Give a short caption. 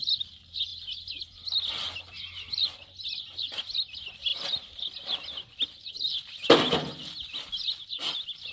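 Many small birds chirping busily.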